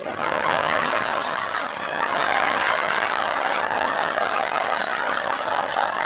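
Canned audience laughter: a recorded laugh track of a crowd laughing together, starting suddenly and holding at a steady level.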